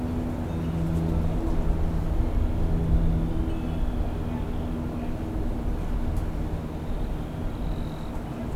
Sound effects > Natural elements and explosions
EXTERIOR HOUSE GARDEN RESIDENTIAL AREA, CARS, CRICKETS, A LOT OF WIND, WIND CHIMES, MUMBERS, STEPS, DOORS
EXTERIOR GARDEN OF HOUSE RESIDENTIAL AREA, CARS, CRICKETS, A LOT OF WIND, WIND CHIMES, MURMURS, STEPS, DOORS. Full version of more than 20 minutes. Write to me for the full version.
HOUSE, GARDEN, town